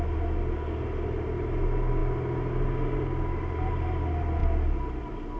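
Car engine and road noise heard from inside the cabin: a steady low drone that eases off about four and a half seconds in.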